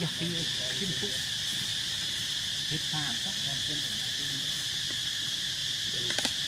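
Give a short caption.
Insect chorus droning steadily, one continuous high-pitched note.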